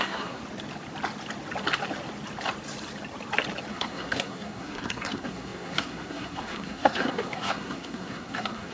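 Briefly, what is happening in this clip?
Ducks on the lake quacking faintly in short calls.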